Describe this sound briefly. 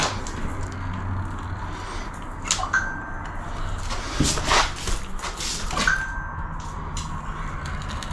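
Hand-squeezed barrel-type caulking gun laying a bead of bond breaker silicone: irregular clicks and knocks from the trigger and plunger over a low steady hum.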